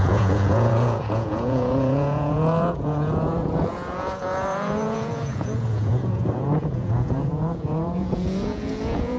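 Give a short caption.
Rally car engines at full throttle through a corner, one car after another.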